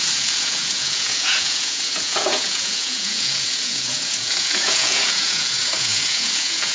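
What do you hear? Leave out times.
Egg and a shrimp-and-vegetable filling sizzling steadily on an electric flat-top griddle. Spatulas scrape and tap on the griddle surface a few times as the filling is moved onto the egg.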